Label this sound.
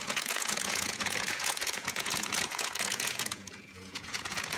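plastic bag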